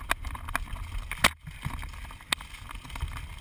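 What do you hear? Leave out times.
Mountain bike rattling and clattering down a rough dirt trail at speed, with frequent sharp knocks as it hits bumps. A heavy wind rumble buffets the microphone throughout.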